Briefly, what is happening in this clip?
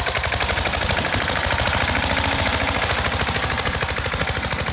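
Mahindra Yuvraj 215 mini tractor's single-cylinder diesel engine running with a rapid knocking chug while working under load, driving cage wheels through a flooded paddy field.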